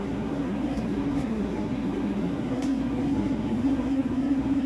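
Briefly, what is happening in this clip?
Steady mechanical hum of a vehicle's running machinery heard inside the command truck's body.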